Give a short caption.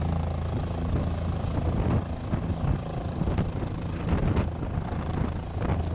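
Light helicopter lifting off and flying away: a loud, steady rotor and engine drone with a low hum, broken by irregular thumps and gusts.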